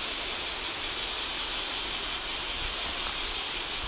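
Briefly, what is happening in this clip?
Shallow river rushing steadily over rocks, with insects calling in a fast, even, high pulse.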